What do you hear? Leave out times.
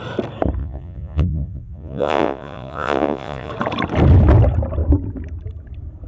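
Sea water splashing and slapping against a camera held at the wave surface.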